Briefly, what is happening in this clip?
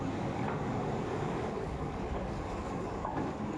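Puffed-rice (muri) roasting machine running: its rotating steel drum turns with a steady mechanical rumble while rice grains tumble and rattle inside and pour out, with a few faint clicks.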